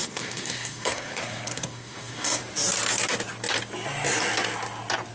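Scattered light clicks and knocks of hands handling the plastic case of an Amstrad CPC 464 home computer and its leads on a workbench, over a faint low hum.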